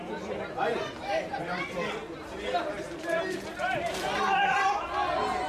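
Several people talking over one another throughout.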